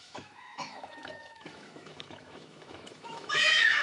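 Juice poured from a plastic jug into a plastic bottle, faint, with a few steady tones in the first second or so. About three and a half seconds in comes a short, loud, high-pitched cry.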